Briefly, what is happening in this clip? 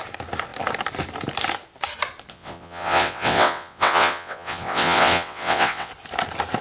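Clear plastic blister packaging crinkling and crackling in irregular spurts as it is handled and pulled away from its cardboard backing.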